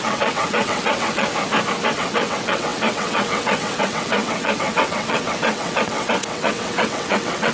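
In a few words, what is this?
dog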